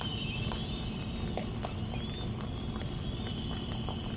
United States Minor Outlying Islands - Laysan albatross dancing ...
Sand Island ... Midway Atoll ... laysan albatross clappering bills more than anything else ... bird calls from black noddy ... Sony ECM 959 one point stereo mic to Sony Minidisk ... background noise ...
25 December